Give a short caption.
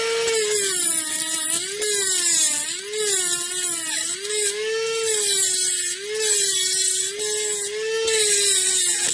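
Dremel rotary tool with a thin cut-off wheel running as a high whine, cutting metal.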